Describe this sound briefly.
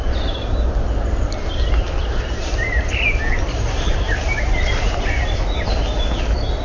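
Countryside ambience: small birds chirping and singing on and off over a steady low rumble.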